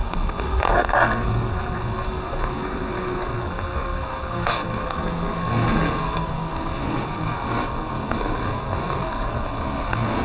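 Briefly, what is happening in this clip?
Distant electric RC aerobatic plane in flight: a faint steady drone from its RC Timer 1150kv brushless motor and 9x4 propeller that drifts slowly in pitch, over a constant rushing background.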